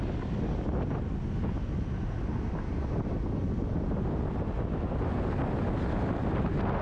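Steady wind buffeting on the microphone over the road and engine noise of a BMW Z4 convertible being driven.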